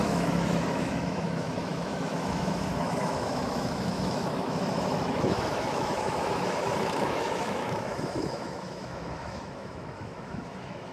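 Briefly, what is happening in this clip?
Racing go-kart engines revving hard as karts lap past, the whine rising and falling in pitch with each pass.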